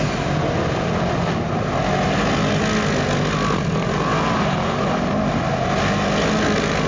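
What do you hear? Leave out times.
Off-road vehicle engine running.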